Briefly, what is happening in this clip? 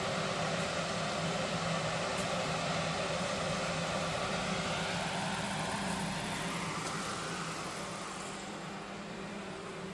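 Steady mechanical engine drone with a strong low hum.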